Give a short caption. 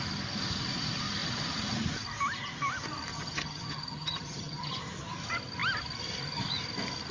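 Newborn puppies squeaking and whimpering as they crawl to nurse from their mother.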